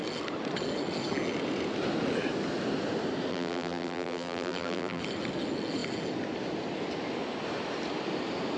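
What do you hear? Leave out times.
Steady rushing noise of surf on the beach, an even wash of sound without breaks.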